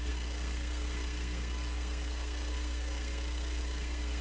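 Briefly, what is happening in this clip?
Steady low electrical hum with faint hiss and a few thin constant tones above it, unchanging in level.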